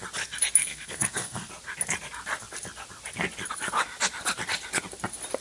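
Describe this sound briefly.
French bulldog puppy breathing hard in quick, rapid puffs as it play-wrestles a person's foot.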